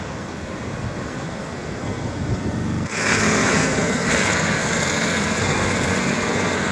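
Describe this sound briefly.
Surf breaking and wind on the microphone, with a tractor engine running as it pushes a boat trailer into the waves.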